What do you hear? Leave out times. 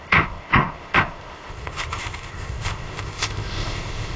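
A wooden rolling pin tapping a wooden skewer down through an apple.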